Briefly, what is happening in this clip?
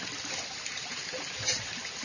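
Small shallow stream trickling over rocks.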